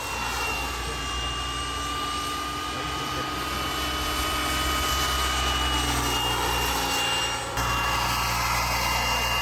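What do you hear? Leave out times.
Kerosene gas turbine of a Whiplash 700 RC helicopter running at flight speed: a steady high-pitched whine over the rush of the rotor.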